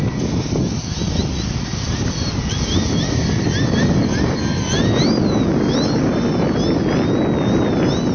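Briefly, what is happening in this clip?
Model airplane's motor and propeller whining high overhead, the pitch wavering up and down as it flies.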